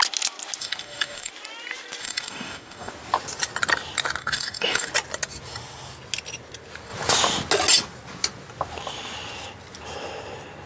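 Scattered clicks, clinks and light knocks of small metal parts being handled as the power switch box is taken off the milling machine head, with one louder sharp clack about eight seconds in.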